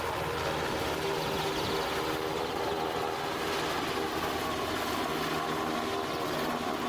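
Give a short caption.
UH-60 Black Hawk helicopter hovering low: a loud, steady din of rotor noise and turbine whine.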